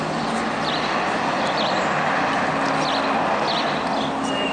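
Steady outdoor background noise with a low hum under it, and small birds chirping briefly about once a second.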